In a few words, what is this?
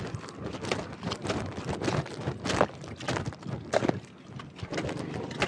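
spade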